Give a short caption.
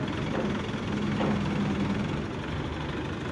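Diesel engine of an ACE hydra pick-and-carry crane running steadily.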